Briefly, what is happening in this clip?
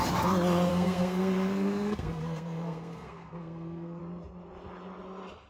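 Hillclimb race car accelerating hard out of a hairpin and past, its engine revving up and dropping in pitch at each upshift.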